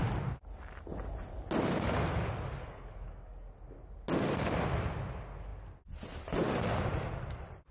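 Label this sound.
firecracker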